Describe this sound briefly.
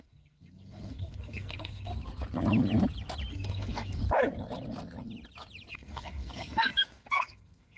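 Several dogs eating together from a metal basin, lapping and chewing, with sharp knocks against the bowl.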